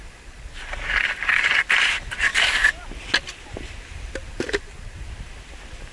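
A small winter ice-fishing rod being handled at an ice hole: rustling and scraping for about two seconds, then a single sharp click about three seconds in, followed by a few soft knocks.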